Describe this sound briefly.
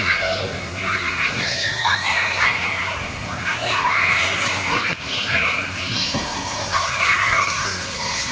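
Many young children's voices overlapping as they play, with chatter and calls throughout, over a steady low hum.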